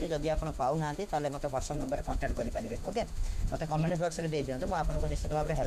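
A person's voice talking on without a break, explaining exam answers in Odia.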